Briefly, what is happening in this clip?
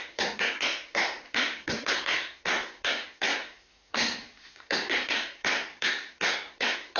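Tap shoes' metal taps striking a wooden floor in a tap dance routine.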